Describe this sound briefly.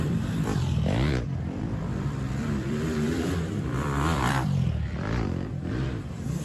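Dirt bike engines revving hard on a steep hill climb, the pitch rising and falling again and again with the throttle, with several louder surges as bikes pass close.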